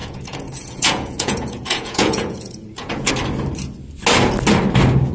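Keys jangling on a ring and a round steel padlock being unlocked, clacking against the bolt and hasp of a metal door. There is a run of sharp metallic clicks, with the loudest clack about three and a half seconds in.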